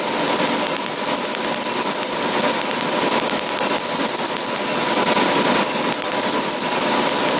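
Laser tattoo-removal handpiece firing pulses into tattooed skin: a fast, regular series of sharp snaps, roughly eight to ten a second, over a steady high hum.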